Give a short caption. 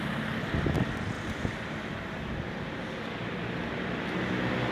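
Road traffic: motor vehicles passing along the street, engines humming and tyres hissing.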